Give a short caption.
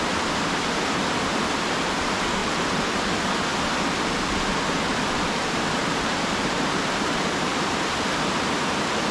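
A waterfall's steady rush of falling water.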